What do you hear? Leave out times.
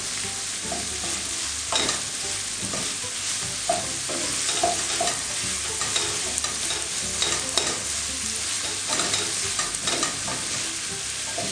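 Diced poultry breast and onion frying in a nonstick pan: a steady high sizzle, with frequent short scrapes and taps as a spatula stirs the pieces against the pan.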